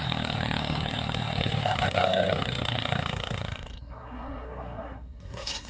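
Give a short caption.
An engine idles steadily with a low hum.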